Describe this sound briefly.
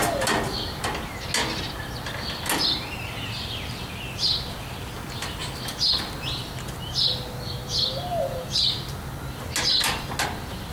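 Scattered light metallic clicks and knocks as screws, washers and a cross bar are fitted by hand to a Weber Spirit E-210 gas grill's sheet-metal frame.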